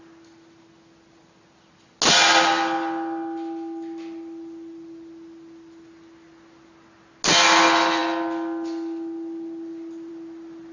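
Air gun pellets striking a metal target holder behind a paper target, twice about five seconds apart; each hit is a sharp clang that rings on and fades over about three seconds.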